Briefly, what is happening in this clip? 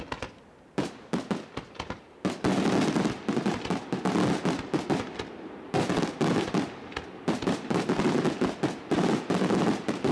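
Aerial firework shells bursting.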